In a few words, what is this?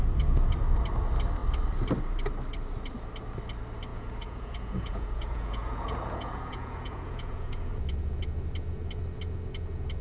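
car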